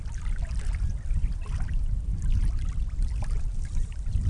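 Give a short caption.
Small waves lapping and trickling at the shoreline, with many little splashes. A heavy, constant low rumble of wind on the microphone runs underneath and is the loudest thing.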